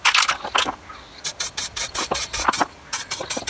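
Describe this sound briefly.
Aerosol spray-paint can being shaken.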